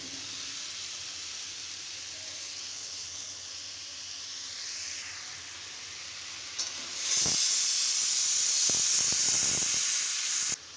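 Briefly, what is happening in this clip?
Potato, onion and tomato bhujia sizzling in a kadhai, with a metal spatula scraping against the pan as it is stirred.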